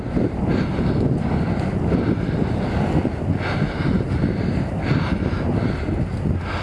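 Wind buffeting the microphone of a helmet-mounted camera on a moving mountain bike: a loud, steady, low rumble.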